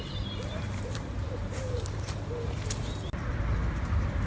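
Pigeon cooing: a run of short, low coos about two a second, stopping about two and a half seconds in, over a steady low hum.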